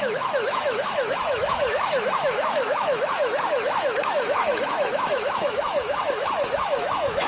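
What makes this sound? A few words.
siren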